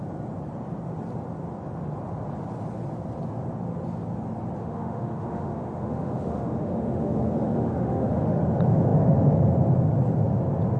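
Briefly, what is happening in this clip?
Steady low background noise of the outdoor course.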